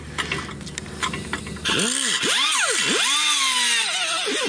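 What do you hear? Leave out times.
First a steady low hum with a few clicks.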